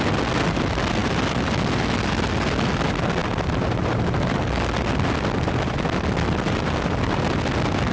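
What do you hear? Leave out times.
Steady, loud wind noise buffeting the microphone in flight, with the drone of aircraft engine noise mixed in.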